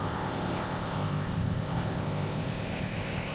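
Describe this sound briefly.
Steady low rumbling background noise with a constant hiss above it and no distinct event.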